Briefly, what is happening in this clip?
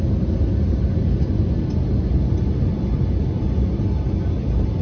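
Airbus A320neo cabin noise in the climb after takeoff: a steady low rumble of engines and airflow, heard inside the cabin from a window seat by the wing.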